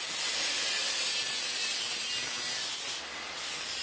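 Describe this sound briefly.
Angle grinder cutting a steel exhaust pipe, a steady grinding hiss in several stretches that start and stop abruptly.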